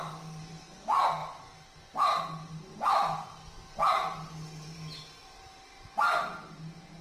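Small dog barking repeatedly at a robot vacuum cleaner: six sharp barks, about one a second, with a pause of about two seconds before the last.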